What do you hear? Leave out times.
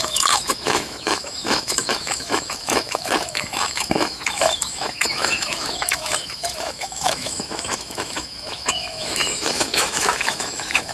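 A person chewing a mouthful of fresh raw vegetables and herbs with minced fish laab.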